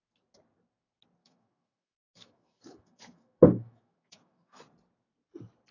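People eating biryani with their hands: scattered small clicks and smacks of chewing and of fingers working rice on steel platters, with one loud thump about three seconds in.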